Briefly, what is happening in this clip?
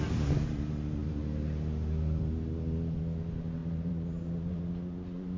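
A bus engine running as it drives slowly past on the road alongside, with traffic noise.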